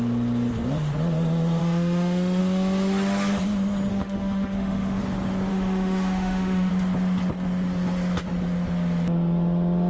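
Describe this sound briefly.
Mitsubishi Eclipse GSX's turbocharged 4G63 four-cylinder engine heard from inside the cabin while cruising on the freeway.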